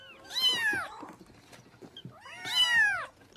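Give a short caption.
Cat meowing over and over.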